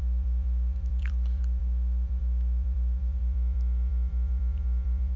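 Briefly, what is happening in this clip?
Steady, loud electrical mains hum on the microphone: a low buzz with fainter higher tones stacked above it. The owner puts it down to something being wrong with his microphone.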